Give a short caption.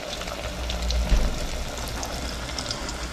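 Battered fish fillets deep-frying in hot oil, a steady sizzle full of small crackles and pops.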